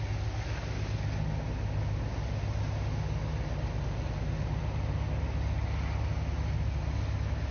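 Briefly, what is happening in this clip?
Steady low drone of the engine-driven sand pump on a sand-unloading barge, under the rushing hiss of a water hose jet washing sand into slurry.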